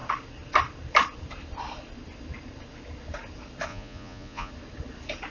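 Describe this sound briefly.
A wooden spoon scrapes and taps against a stainless steel frying pan while stirring sugar that is melting for caramel. The clicks and scrapes are irregular.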